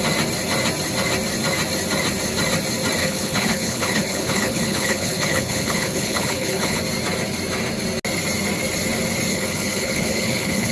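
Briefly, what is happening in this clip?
Colchester Chipmaster lathe running under cut while a tool turns a cast iron flywheel: the machine's steady drive tones under the gritty scrape of the cutting tool.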